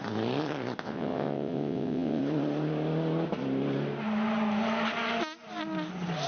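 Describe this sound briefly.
Rally cars driven flat out on a tarmac stage, one after another: engines revving up hard and dropping back through gear changes and braking, with tyre squeal. The engine note climbs and falls over and over, broken by sudden cuts from one car to the next.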